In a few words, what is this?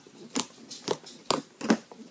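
slime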